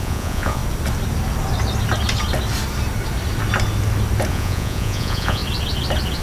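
Low steady hum with a few faint scattered clicks, and a short rapid bird trill about four and a half seconds in.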